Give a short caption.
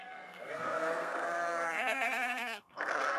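Sheep in a flock bleating: about five calls, several overlapping, the first with a rapid quaver.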